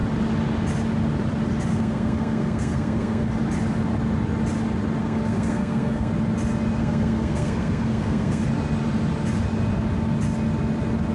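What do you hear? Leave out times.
Steady machinery noise of an automated sand-core production cell with industrial robots and core machines.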